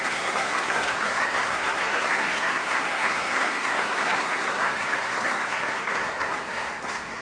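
Audience applauding: dense, steady clapping that fades out near the end.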